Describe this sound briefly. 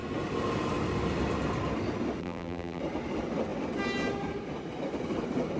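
A long diesel-hauled passenger train passing close by.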